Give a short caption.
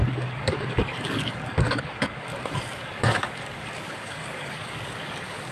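Water sloshing and splashing in a basin in a stainless-steel sink as live crabs are washed, louder in a few spells, with scattered knocks and clicks from the shells and a metal pot lid.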